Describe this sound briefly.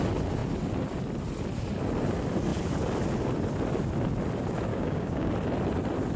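Strong wind buffeting the microphone, a loud, steady rumble, over the wash of choppy sea.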